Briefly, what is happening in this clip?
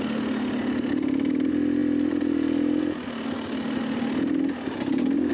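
2021 KTM 300 XC-W TPI's single-cylinder two-stroke engine, exhausting through an FMF spark-arrestor muffler, heard from on the bike while riding.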